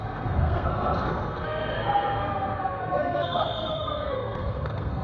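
Voices of players talking across a gymnasium, with a ball thudding on the wooden floor. A short, high, steady tone sounds about three seconds in.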